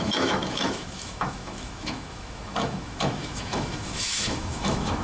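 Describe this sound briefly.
Hand tool turning the bolts of a door striker plate on a Triumph Spitfire Mk3's door post.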